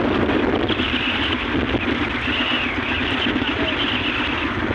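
Steady running of a small motorized outrigger fishing boat's engine, mixed with strong wind buffeting the microphone and choppy waves.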